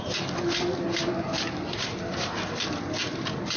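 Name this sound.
spray bottle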